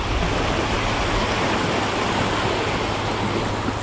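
Small waves breaking and washing up over shallow sand at the water's edge, a steady rush of surf.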